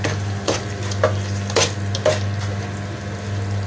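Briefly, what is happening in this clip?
Metal spoon stirring thick minced-meat-and-pea curry in a steel pot, with scattered sharp clinks and scrapes against the pot.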